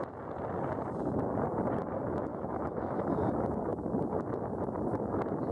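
Wind buffeting the camera's built-in microphone: a steady, dense noise with no clear pitch.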